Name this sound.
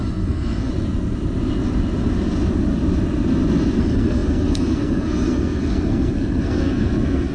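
engine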